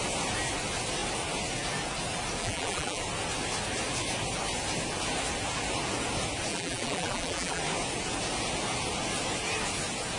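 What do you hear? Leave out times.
Strong storm wind rushing steadily, a constant even noise, from the thunderstorm that is producing a tornado funnel.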